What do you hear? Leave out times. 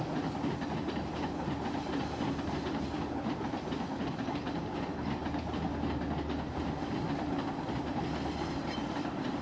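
Sri Lanka Railways diesel train passing along the track below, its engine running with a low hum and its wheels rattling over the rails.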